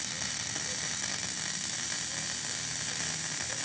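HTP MIG 2400 welder's arc crackling steadily as a bead is run on a pipe joint.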